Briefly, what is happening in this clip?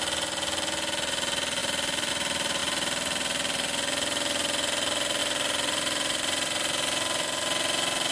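Small rotary-valve model steam engine, run on compressed air, giving a steady fast mechanical running sound.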